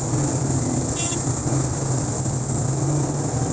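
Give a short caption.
Road traffic heard from a moving vehicle: a steady engine hum under an even hiss of wind and road noise.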